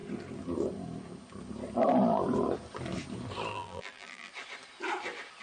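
Vultures squabbling at a carcass: a dense, rough mass of low calls and scuffling, loudest about one and a half seconds in. About three and a half seconds in it cuts off abruptly to fainter, scattered higher calls.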